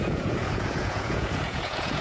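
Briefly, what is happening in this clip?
Tractor engine running while ploughing, mixed with wind noise on the microphone.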